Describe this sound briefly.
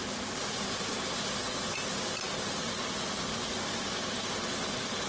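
Chicken wings, garlic and onion frying in a wok over a gas flame: a steady sizzle.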